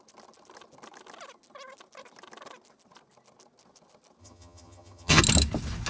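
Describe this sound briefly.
Ratchet wrench clicking as the rear shock absorber's lower mounting bolt is unscrewed.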